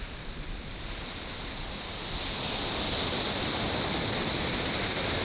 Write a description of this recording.
sound of the waves, The sound of thunder